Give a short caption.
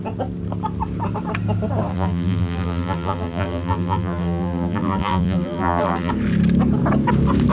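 Shamo game chickens clucking as they forage.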